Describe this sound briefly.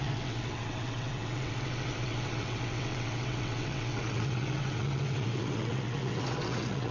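John Deere 5045D PowerPro tractor's three-cylinder diesel engine running steadily at working revs, about 1500 rpm in low range, while it pulls a rotavator through dry soil.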